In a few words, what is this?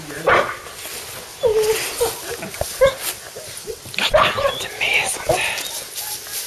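dog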